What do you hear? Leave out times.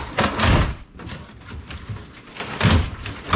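A large cardboard shipping box being handled and opened by hand.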